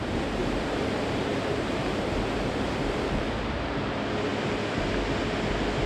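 Steady roar of rushing water from a waterfall, cut in and out abruptly.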